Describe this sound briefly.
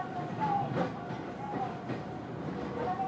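Kobe Electric Railway 1100 series electric train heard from the cab, running over switches into a station, its wheels clicking irregularly over the points and rail joints above a steady running rumble.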